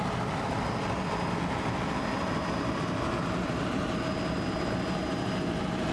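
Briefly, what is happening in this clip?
Helicopter engine and rotor noise in flight: a steady, unbroken drone with a thin high whine running through it.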